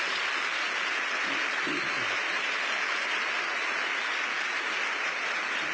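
An audience applauding steadily, dense clapping with no letting up.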